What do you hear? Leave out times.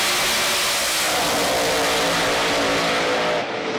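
Drag race cars, a red Corvette among them, launching and accelerating hard down the strip, engines at full throttle with the pitch climbing and dropping as they shift.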